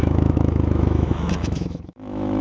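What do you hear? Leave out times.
Suzuki LTR450 quad's single-cylinder four-stroke engine revving up and down repeatedly under hard throttle while riding a dirt track.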